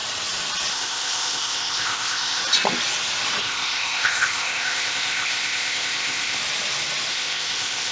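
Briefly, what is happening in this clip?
Pork shoulder searing in a pot over a wood fire, sizzling steadily in its fat and juices.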